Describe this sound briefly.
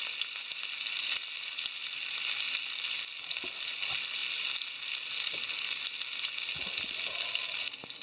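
Shrimps sizzling hard in hot oil in a frying pan, browning to the point of charring, with a few knocks and scrapes of a spatula turning them.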